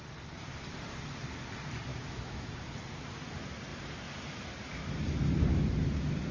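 Heavy rain falling steadily in a downpour, with a low rumble that swells about four and a half seconds in.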